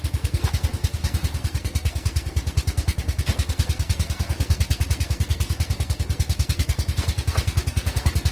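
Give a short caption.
A tube well's 16-horsepower Chinese 'Peter' diesel engine running steadily with a fast, even thumping beat while it pumps irrigation water.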